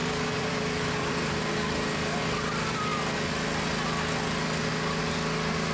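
Small engine of a riding lawn mower running steadily as it creeps slowly past, a constant even hum.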